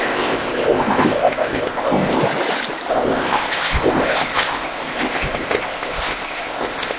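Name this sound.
stream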